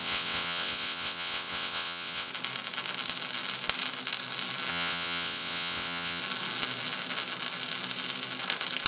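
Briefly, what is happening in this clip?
A steady hum.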